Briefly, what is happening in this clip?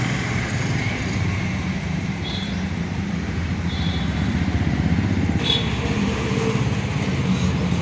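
Outdoor road-traffic ambience: a steady rumble of vehicle engines.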